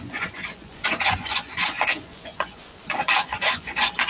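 Paintbrush brushing across paper, spreading a watery paint wash in short strokes that come in two spells, about a second in and again past three seconds.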